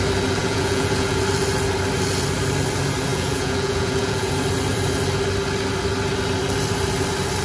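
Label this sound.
belt sander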